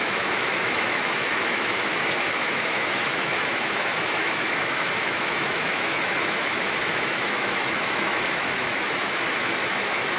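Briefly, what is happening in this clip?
Steady rain pouring down as a dense, even hiss.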